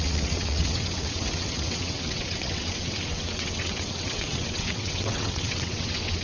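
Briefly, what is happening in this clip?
Row of small ground-level jet fountains splashing down into a shallow pool: a steady hiss of falling water.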